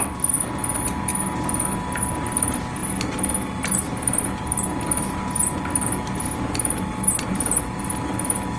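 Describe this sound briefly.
Soba noodle-making machine running.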